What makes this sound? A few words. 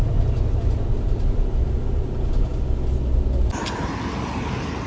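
bus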